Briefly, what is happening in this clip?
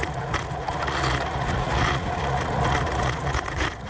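Steady rush of wind and road noise on a bicycle-mounted camera moving at racing speed in a criterium pack, buffeting and rumbling unevenly.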